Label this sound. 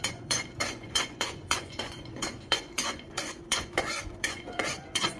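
ladle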